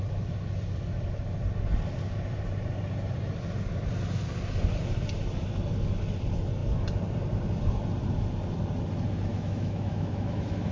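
An engine idling steadily with a low, even hum.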